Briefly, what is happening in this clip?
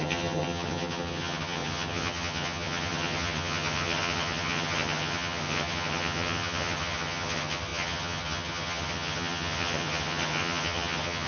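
Rain pouring steadily, a dense crackle of drops.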